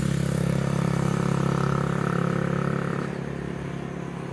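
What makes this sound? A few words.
vehicle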